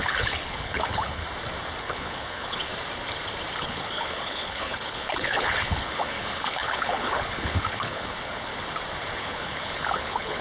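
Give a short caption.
Kayak paddle strokes dipping and splashing a few times at irregular intervals, with water lapping at the hull over the steady rush of a moving river.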